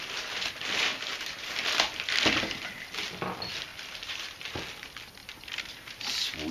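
Plastic wrapping crinkling and cardboard rustling as a plastic-bagged model yacht hull is pulled out of its shipping box, with a couple of soft knocks.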